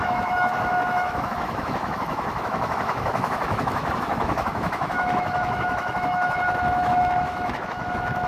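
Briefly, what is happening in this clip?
Express train running at about 110 km/h, heard from an open coach door: a steady rush of wheels on rail and wind.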